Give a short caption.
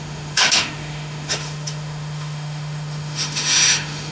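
A round metal-rimmed insert being handled inside a metal bin.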